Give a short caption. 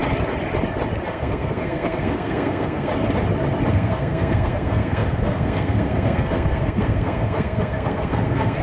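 Passenger coaches behind a steam locomotive running on the line, heard from an open carriage window.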